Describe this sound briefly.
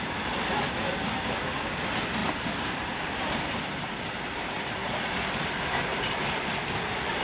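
A rake of BCNA covered freight wagons rolling past at speed on the next track, running through the station without stopping: a steady, loud rumble of wheels on the rails.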